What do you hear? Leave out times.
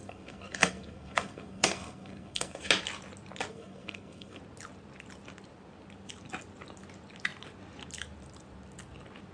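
Close-miked chewing and crunching of raj kachori, a crisp fried shell topped with yogurt and sev, eaten by the spoonful. Irregular sharp crunches and clicks.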